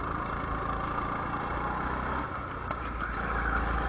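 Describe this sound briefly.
Go-kart engine heard onboard, its pitch rising and falling over and over as the driver accelerates out of corners and lifts off into them.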